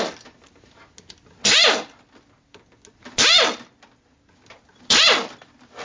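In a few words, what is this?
air tool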